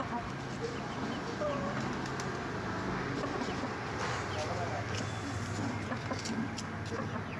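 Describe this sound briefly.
Chickens clucking in their pens, in short, scattered calls, with light clicks and taps among them.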